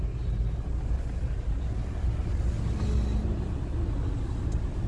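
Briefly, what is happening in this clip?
Steady low rumble of a car driving, engine and tyre noise heard from inside the car.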